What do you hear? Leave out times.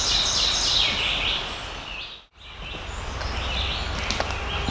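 Birds calling over steady outdoor background noise with a low rumble.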